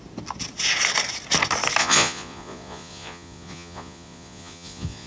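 A sheet on a lined paper pad being turned over: a rustle and crinkle of paper for about a second and a half, ending in a sharp crackle about two seconds in.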